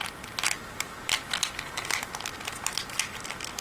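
Plastic pieces of a YJ Chilong 3x3 speed cube clicking as a loose piece is fitted back in and the layers are twisted. It makes an irregular run of short, sharp clicks.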